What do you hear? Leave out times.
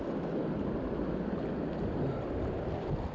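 Fast mountain river current rushing steadily around the legs of a wading angler.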